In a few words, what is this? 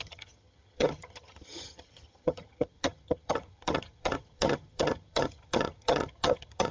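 knife whittling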